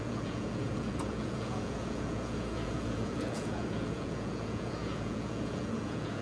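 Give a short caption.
Steady low mechanical hum of running refrigeration machinery, with no clear rise or fall.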